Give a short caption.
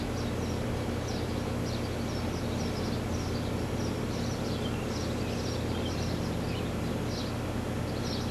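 A 4-ton R-22 air-conditioning condenser running with a steady low hum, its compressor kept on for the oil injection.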